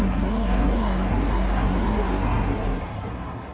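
Large vehicle engine running steadily at constant speed. About two and a half seconds in, its note sags and the sound dies away over a second or so.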